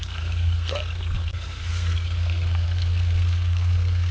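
A steady low rumble under a faint hiss of running or pouring water.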